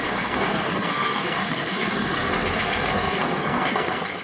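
A loaded Mitsubishi Fuso dump truck's diesel engine running as the truck drives on a gravel haul road, with steady tyre and machinery noise. It fades out near the end.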